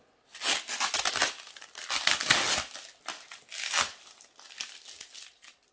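Plastic bubble wrap crinkling and rustling as it is handled, cut and pulled off a package. It comes in loud bursts over the first four seconds, then softer rustling.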